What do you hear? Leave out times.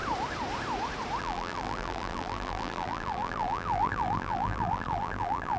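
Emergency vehicle siren in a fast yelp.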